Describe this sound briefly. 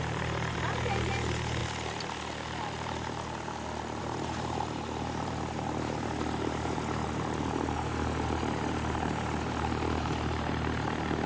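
Propeller aircraft engine running steadily with a low drone.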